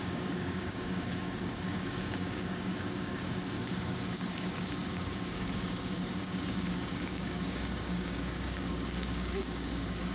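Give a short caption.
Steady frying sizzle from a hot pan holding live lobster, onion and spring onion, with a steady low hum underneath.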